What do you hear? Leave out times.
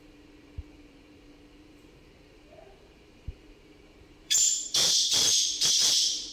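Black francolin calling.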